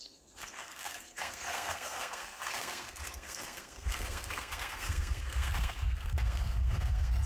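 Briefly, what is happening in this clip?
Outdoor woodland ambience.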